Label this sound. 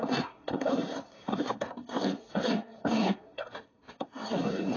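scraper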